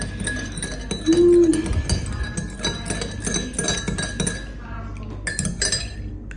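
Metal teaspoon stirring tea in a glass mug, clinking repeatedly and irregularly against the glass.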